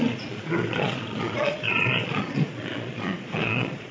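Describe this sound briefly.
A litter of piglets grunting and giving short squeals on and off, with a few sharp knocks among them.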